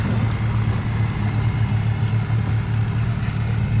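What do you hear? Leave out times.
Yamaha 25 hp outboard motor running at idle with its propeller in the water.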